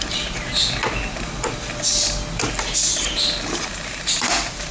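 Hands handling plastic computer hardware and its cables: four sharp clicks and knocks spread over several seconds, the loudest near the end, with rustling between them.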